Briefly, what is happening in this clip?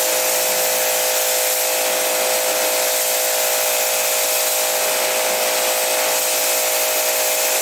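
Pressure washer rinsing soap off a car.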